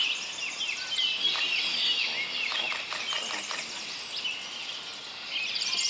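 Several wild birds singing and calling at once: overlapping chirps and quick downward-sweeping notes, getting busier near the end with rapid high trills.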